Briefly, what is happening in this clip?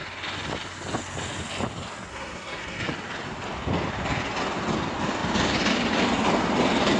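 LNER Class K4 2-6-0 three-cylinder steam locomotive pulling away with a train, its exhaust beats growing louder and coming faster as it approaches and passes close by.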